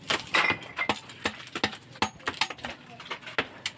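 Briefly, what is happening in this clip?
Irregular sharp knocks, cracks and clinks of broken concrete and hollow-block rubble being struck and shifted during masonry demolition.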